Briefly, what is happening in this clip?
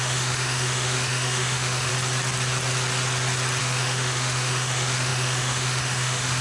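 Beechcraft King Air C90 twin turboprop in steady flight: a constant low propeller drone under a broad rush of wind noise over the outside-mounted camera, unchanging in level.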